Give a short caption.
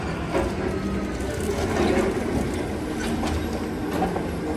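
Demolition excavator breaking up a concrete building with its hydraulic crusher: the machine's engine runs steadily under continuous crunching and grinding of concrete.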